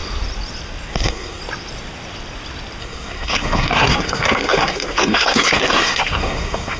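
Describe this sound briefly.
Ducks quacking in three short bouts.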